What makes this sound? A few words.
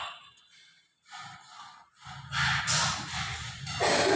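breathing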